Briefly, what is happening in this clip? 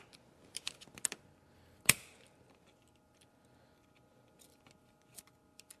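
Scattered light clicks and taps of a pick working the retaining clips out of a minivan's transmission cooler line fittings at the condenser.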